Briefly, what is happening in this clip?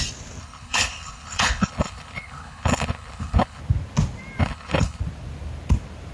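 Steel shovel blade scraping into dry, stony soil and dumping it onto a heap of stones.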